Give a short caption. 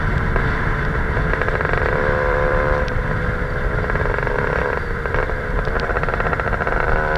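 Lambretta scooter's Casa Performance SSR265 two-stroke engine under way.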